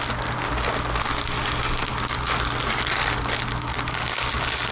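Clear plastic packaging bag crinkling and crackling as it is handled and pulled open by hand, with a sharper crackle about four seconds in.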